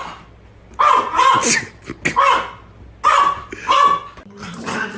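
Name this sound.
dog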